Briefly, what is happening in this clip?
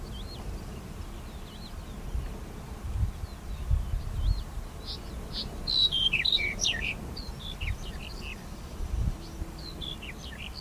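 Male black-headed bunting singing.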